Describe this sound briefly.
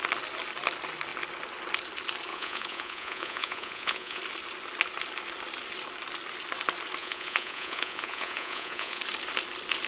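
Trek 4500 mountain bike tyres rolling over a gravel trail: a steady crunching hiss, dense with small ticks and pops of stones under the tyres.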